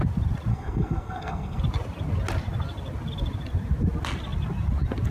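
Baseballs popping into leather gloves during bullpen throwing: two sharp smacks, about a second and a half apart, and fainter pops, over a low rumble of wind on the microphone.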